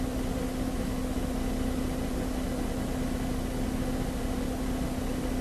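Steady machine hum with one constant low tone over a faint hiss, unchanging throughout.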